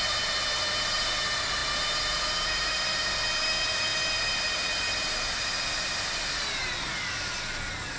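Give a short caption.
Hand-held hot-air plastic welding gun running: a steady high blower whine over a hiss of air.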